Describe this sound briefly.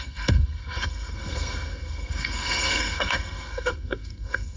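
Small knocks and clicks as a stainless steel travel mug and its lid are handled.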